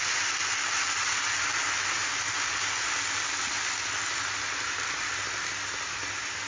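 Chopped onions sizzling in a frying pan as full cream is poured in from a carton: a steady frying hiss that grows gradually quieter as the cream goes in.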